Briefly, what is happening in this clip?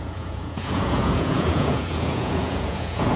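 Carpet-cleaning extraction wand drawing water back in strokes.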